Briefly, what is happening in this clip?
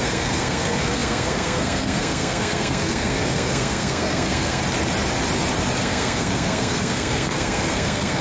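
Indoor decorative fountain: water jets splashing down into the basin, a steady rush of falling water.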